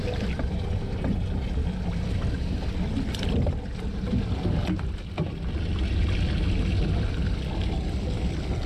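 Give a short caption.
Wind rumbling on the microphone aboard a small boat, with water sloshing in the bait well as live mackerel are handled. A few sharp knocks.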